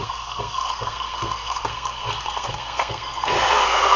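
Breville Barista Pro steam wand steaming milk in a glass pitcher, its tip submerged to spin the milk in a whirlpool: a steady hiss with a fast, regular pulsing under it, turning louder and brighter shortly before the end.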